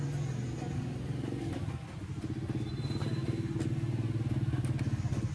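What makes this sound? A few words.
engine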